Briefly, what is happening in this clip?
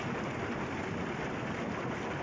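Steady rushing noise of water and wind as a pedal-powered cycle boat moves across the water, with wind on the microphone.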